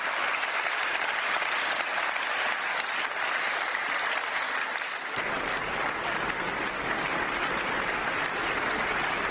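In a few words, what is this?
audience applause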